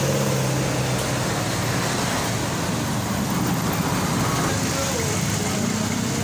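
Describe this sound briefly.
Busy street ambience: road traffic engines running steadily, mixed with the chatter of passing people.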